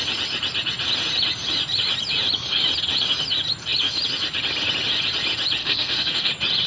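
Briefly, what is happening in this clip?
Wild birds chirping continuously, many short overlapping calls, over a thin steady high-pitched tone.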